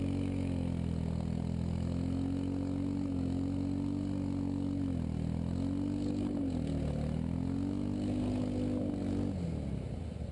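ATV engine revved hard under load as its wheels spin in deep mud, pushing the stuck quad through a mud hole. The revs hold high, sag and climb back a few times, then drop away near the end.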